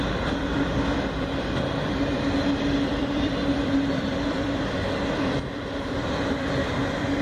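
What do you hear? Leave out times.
Air horn of a CSX GE ET44AH freight locomotive sounding for a grade crossing.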